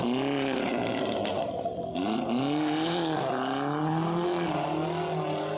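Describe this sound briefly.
A car engine revving hard, its pitch rising and falling again and again as the black coupe spins donuts on the road.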